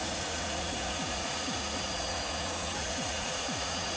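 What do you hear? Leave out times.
Bandsaw running steadily while its blade cuts a curve through a pine block.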